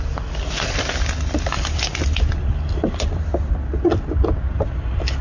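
Irregular plastic clicks and scraping as a side-marker lamp is pried out of its clip in a car's front fender, with two louder snaps, one midway and one near the end.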